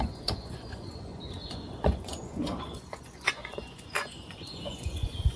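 A few light metal clinks and knocks as a lid lifter hooks and raises the lid of a cast-iron Dutch oven, with birds chirping faintly in the background.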